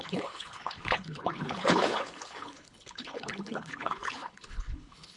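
Kayak paddle strokes in shallow still water: the blades dip, splash and drip in an irregular patter that thins out over the last couple of seconds.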